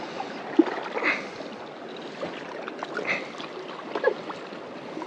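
Steady rush of river water along a rocky bank, with a few small splashes and clicks.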